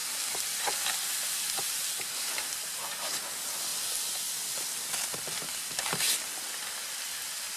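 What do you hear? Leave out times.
Strips of beef and sliced peppers and onions sizzling over campfire coals in a frying pan and a hinged sandwich-toaster grill.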